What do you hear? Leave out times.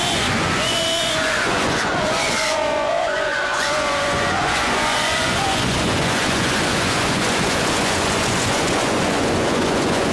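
Loud, steady rush of wind over a phone microphone as a roller coaster car runs along its steel track at speed.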